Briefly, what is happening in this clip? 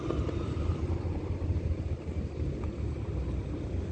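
Wind buffeting the microphone.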